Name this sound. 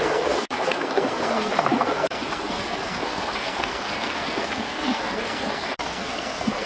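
stream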